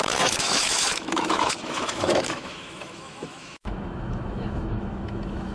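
Noisy clatter and scraping as a car crashes, picked up by a dashcam that has been knocked loose, dying down over about three seconds. After a cut, the steady low rumble of a car driving, heard from inside the car.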